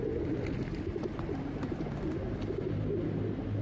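A flock of feral pigeons cooing, many low coos overlapping continuously, with a few faint light clicks.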